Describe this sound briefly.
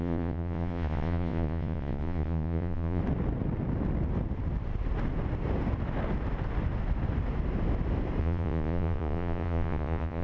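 Airflow rushing over a head-mounted camera's microphone during parachute canopy flight, a loud steady wind roar with no breaks. It comes from flying under the open canopy at about 27 mph forward speed.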